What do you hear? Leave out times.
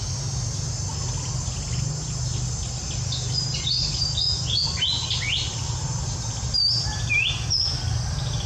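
Steady buzzing of insects with bursts of short high chirping calls.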